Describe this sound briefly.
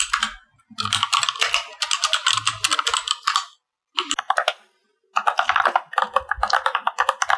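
Fast typing on mechanical keyboards: brisk, loud key clicks for the first part, which includes a Rakk Lam-Ang Pro with Gateron Milky Yellow switches.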